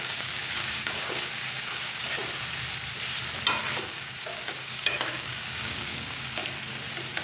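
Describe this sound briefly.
Cubes of milk cheese sizzling in oil with tomato and onion in a nonstick wok, stirred with a metal spoon that scrapes and clicks against the pan.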